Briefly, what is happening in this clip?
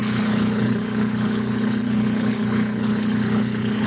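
Small fishing boat's engine running steadily.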